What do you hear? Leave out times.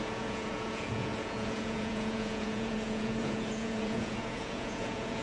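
Hydraulic power unit of a horizontal carton baler, its electric motor driving the hydraulic pump with a steady whine.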